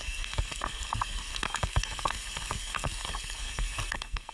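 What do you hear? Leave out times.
Rain striking the camera: dense, irregular ticks of raindrops hitting the housing over a steady hiss of rainfall on a wet road.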